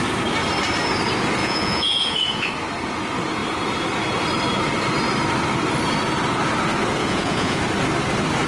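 Masala wadas deep-frying in a large kadai of hot oil, the oil sizzling and bubbling steadily. A short high-pitched squeal about two seconds in.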